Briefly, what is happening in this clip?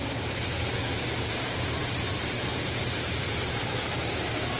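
Decorative water cascade, water running steadily down a stone wall with an even, unbroken rush.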